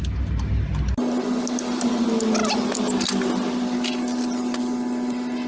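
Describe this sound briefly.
Metal hand tool clicking and scraping against a rusty VW T4 track rod end ball joint.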